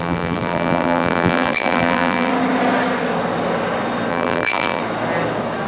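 Baseball bat striking tossed balls in batting practice: two sharp, ringing contacts about three seconds apart, the first about one and a half seconds in.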